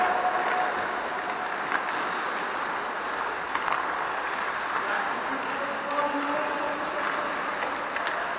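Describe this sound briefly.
Ice rink ambience: hockey skates carving and scraping across the ice in a steady wash of noise, with occasional stick and puck clicks and faint distant voices.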